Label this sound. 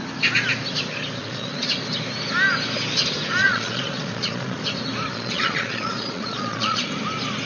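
bird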